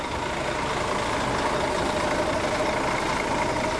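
Parked bus idling close by: a steady running noise with a held whine through it.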